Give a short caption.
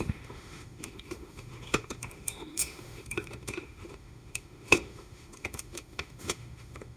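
Scattered, irregular small plastic clicks and taps from a Logitech M570 trackball's plastic shell and circuit board being handled and pressed into place.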